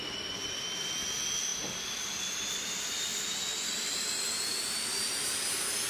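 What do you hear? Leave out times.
Bayraktar Kızılelma unmanned fighter's turbofan jet engine starting up on its first engine run.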